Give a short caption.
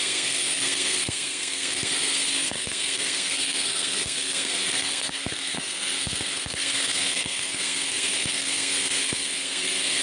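Steady electrical hum and hiss from a submerged-arc welding tractor and its welding setup, with frequent small irregular clicks and crackles.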